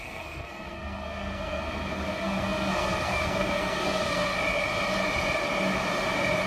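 Electric commuter trains running past close by, with wheel-on-rail rumble and a steady, multi-toned motor whine. The sound grows louder about two seconds in.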